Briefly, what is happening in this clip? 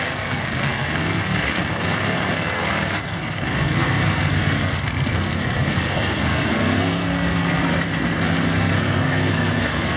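Several V8 demolition-derby truck engines revving and idling, their pitch rising and falling again and again.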